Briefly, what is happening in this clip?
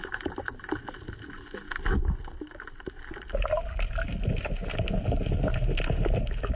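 Underwater sound: a steady muffled water hiss with gurgling bubbles and a few sharp clicks.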